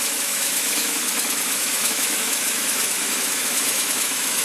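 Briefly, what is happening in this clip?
Curved Korpro coring knife on a Oneway coring system cutting deep into a wooden bowl blank spinning on a lathe: a loud, steady cutting noise as chips stream out, with the core close to parting from the blank.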